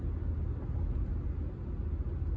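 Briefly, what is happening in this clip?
Car driving, heard from inside the cabin: a steady low rumble of tyre, road and engine noise, with a few faint clicks.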